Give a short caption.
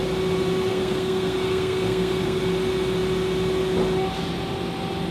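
Steady hum of the idle Makino horizontal machining centre's pumps and fans.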